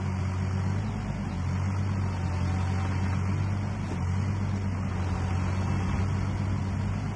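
Wacker Neuson EZ28 mini excavator's diesel engine running steadily at idle.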